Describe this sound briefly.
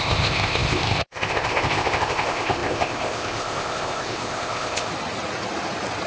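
Shallow stream rushing over rocks.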